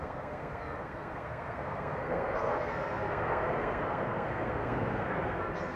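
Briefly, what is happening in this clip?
Twin-engine jet airliners flying over on approach: a steady broad jet roar that swells and eases in slow waves.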